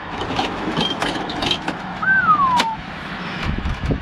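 A slide-out plywood kitchen drawer being unlatched and pulled out on metal runners: a few clicks and knocks over steady outdoor background noise, with a short falling whistle about halfway.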